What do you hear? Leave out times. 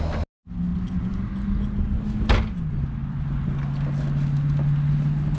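2000 Toyota Corolla's engine running steadily while the car is driven.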